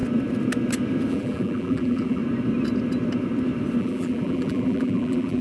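Diesel heater exhaust running out through several small silencers daisy-chained together: a steady drone with a low hum. A few light clicks about half a second in and a sharper one near the end as the silencers are handled.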